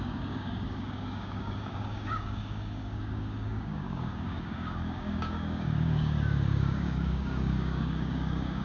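Car engine running, its low hum shifting in pitch about four seconds in and growing louder near the end as a car passes.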